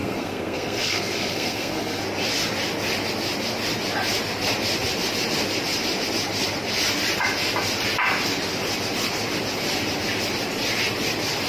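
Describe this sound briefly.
Chalk writing being rubbed off a blackboard: a steady scrubbing of strokes back and forth.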